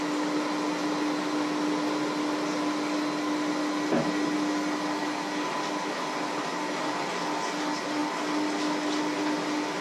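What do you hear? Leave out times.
Electric hand mixer running steadily in a bowl, a constant motor whirr with a steady hum.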